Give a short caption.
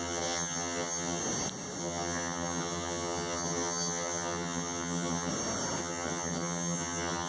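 Indistinct crowd chatter, a steady hubbub of many voices with no clear words.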